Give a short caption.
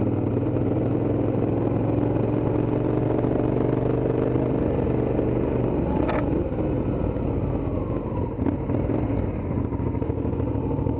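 Motorcycle engines in a slow-moving group ride, heard from a rider's own bike: its engine runs steadily with small shifts in pitch among the other bikes' engines.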